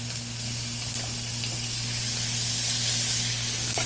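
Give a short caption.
Diced onions going into hot olive oil in a preheated skillet.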